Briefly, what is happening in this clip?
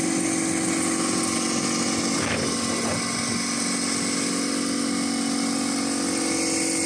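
Small gypsum plaster spraying machine running: its electric geared motor and pump give a steady mechanical hum.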